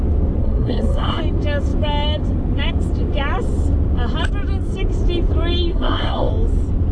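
Steady low road and engine rumble inside a vehicle's cab at highway speed. From about half a second in until near the end, a high-pitched voice makes a run of short calls that swoop up and down in pitch.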